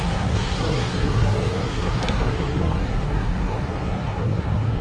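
Steady wind rumble on the microphone of a moving electric scooter, with the scooter's running noise underneath. A single light click about two seconds in.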